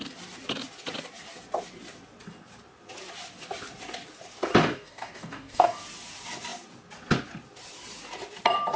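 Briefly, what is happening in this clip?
A sponge wet with hydroperite (hydrogen peroxide) solution rubbing and dabbing over the inside of a hard plastic funnel, with frequent small clicks and clinks of plastic and a glass bowl being handled.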